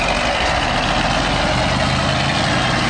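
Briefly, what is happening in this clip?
Diesel engine of a heavily loaded log truck working hard as it climbs a steep dirt track, its pitch rising and strengthening as it pulls.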